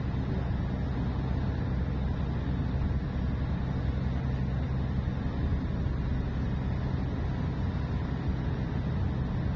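A large ship's engine running with a steady deep hum, over the rushing water of the propeller wake.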